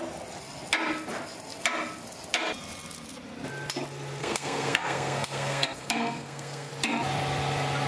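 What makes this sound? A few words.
metalworking tools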